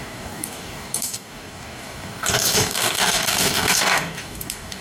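Plastic gel pens with large faceted gem tops clicking and rattling against one another as they are handled and laid down on a table. A couple of light clicks come first, then a rapid clatter lasting about two seconds.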